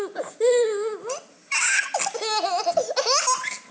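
Baby laughing: a run of short, high-pitched giggles and squeals, with a breathy burst about halfway through and a rising squeal near the end.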